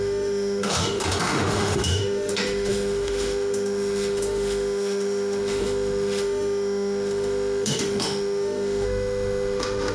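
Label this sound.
welding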